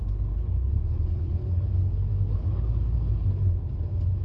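Scania N230UD OmniCity double-decker bus under way, heard from the upper deck: a steady low engine drone with road rumble, from the bus's 9-litre five-cylinder diesel.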